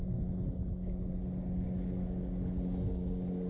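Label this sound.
trolling motor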